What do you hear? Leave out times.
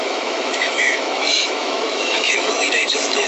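Muffled, indistinct voices over a steady noise inside a police patrol car.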